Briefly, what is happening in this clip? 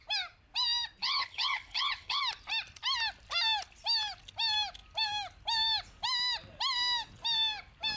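A young pet crying in distress while being bathed.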